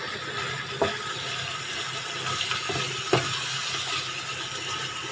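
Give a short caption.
Chicken, pineapple and mushroom pieces sizzling in a sauce in a non-stick wok, with a wooden spatula stirring and knocking sharply against the pan at irregular intervals.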